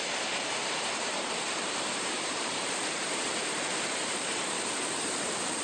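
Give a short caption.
Ocean surf washing onto the beach: a steady roar of breaking waves that swells and eases a little now and then.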